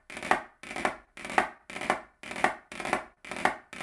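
Short five-stroke rolls played hand to hand with drumsticks on a practice pad, about two a second. Each is a soft buzz ending in one clear, sharp finishing tap.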